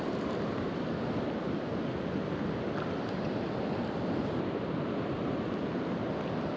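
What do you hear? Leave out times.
Steady rushing noise of a river's current, with rain falling on the water's surface.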